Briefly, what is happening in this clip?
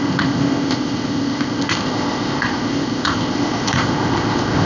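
Hand mixing chicken pakora batter in a glass bowl.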